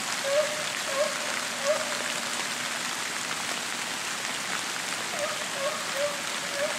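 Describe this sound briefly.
Distant hounds giving tongue on a chase.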